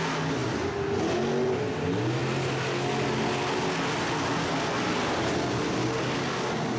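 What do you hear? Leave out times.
Several IMCA Modified race cars' V8 engines running together at a steady, low speed, the pitch drifting slowly up and down with no hard acceleration, as when the field circles under a caution.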